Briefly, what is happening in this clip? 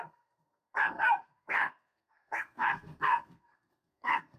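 Several miniature pinschers barking: short, sharp barks in quick runs that often overlap.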